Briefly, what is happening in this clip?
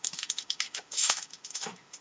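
Trading cards and their packaging being handled on a table.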